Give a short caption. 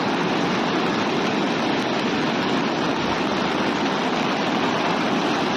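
Swollen river in flood rushing over rapids: a loud, steady churning of water.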